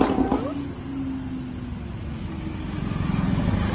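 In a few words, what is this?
cat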